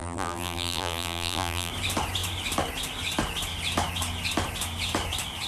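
Jump rope slapping the concrete once per turn, a steady rhythm of sharp slaps a little under two a second. From about half a second in, a high wavering sound runs over them.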